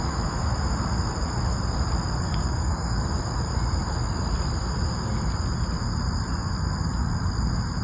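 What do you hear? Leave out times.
Steady high-pitched chorus of insects trilling without a break, over a steady low background rumble.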